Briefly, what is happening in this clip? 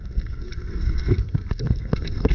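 Water rumbling and gurgling, with a dense low rumble and many small crackles.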